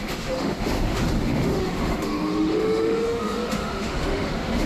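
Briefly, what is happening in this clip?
Inside an electric city bus: low road rumble and light rattles.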